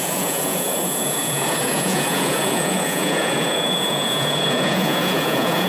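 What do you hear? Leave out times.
Czech class 560 (SM 488) electric multiple unit running slowly past along the platform, its wheels clattering with thin, high-pitched squealing.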